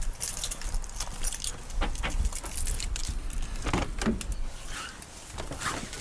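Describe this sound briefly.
Footsteps with clicks, knocks and a jingling rattle as a motorhome's side door is opened and stepped through, over a steady low rumble.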